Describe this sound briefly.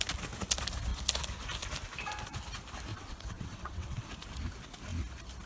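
Exmoor pony's hoofbeats crunching on a loose arena surface at a trot, fading as the pony moves away.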